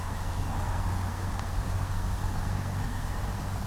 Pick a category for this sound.
Soundscapes > Nature